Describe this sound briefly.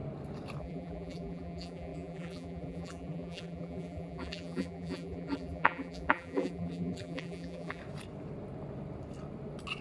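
A man chewing rice vermicelli, with small clicks and scrapes of a metal fork picking at the noodles in their paper wrapping, over a steady background hum.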